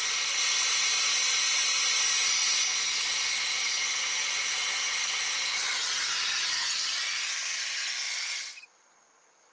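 Gas torch flame running with a loud, steady hiss while it heats a seized, rusted pulley nut. Its tone shifts about five and a half seconds in, and it cuts off suddenly about eight and a half seconds in.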